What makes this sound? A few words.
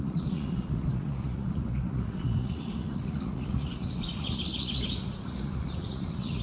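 songbird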